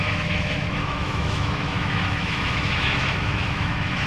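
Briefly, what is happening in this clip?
John Deere S660 combine harvester running under load while harvesting corn.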